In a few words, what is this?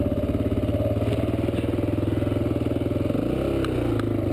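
dirt bike engine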